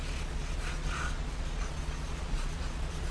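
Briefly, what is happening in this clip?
Chalkboard being wiped clean with an eraser, chalk rubbed off in short, irregular scrubbing strokes, over a steady low hum.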